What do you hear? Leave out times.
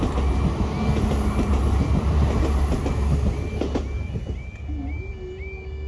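Northern Ireland Railways CAF diesel multiple unit passing over a level crossing.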